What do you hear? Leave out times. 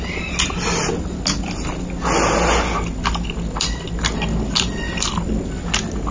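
Close-up eating sounds of a person chewing a mouthful of pork curry and rice, with many irregular wet mouth clicks.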